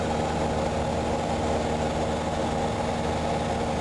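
Cessna 172's piston engine and propeller droning steadily in flight, heard in the cabin.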